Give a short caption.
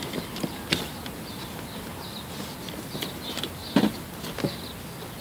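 Electrical tape being wrapped around spliced car wiring by hand: scattered light clicks and rustles.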